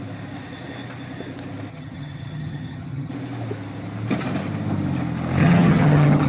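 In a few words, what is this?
Jeep engine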